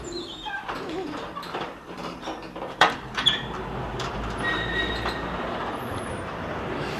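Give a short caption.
Steady street traffic noise.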